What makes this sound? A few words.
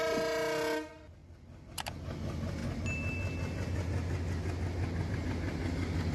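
diesel train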